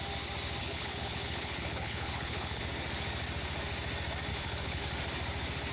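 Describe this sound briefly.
Band sawmill running.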